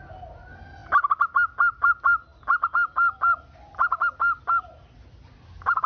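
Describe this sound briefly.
Zebra dove (perkutut) singing.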